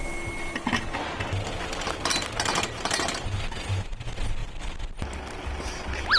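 Tow truck engine running under scattered metal clanks and rattles as the car comes off the wheel-lift and a rear wheel is chocked. A short falling chirp sounds near the end.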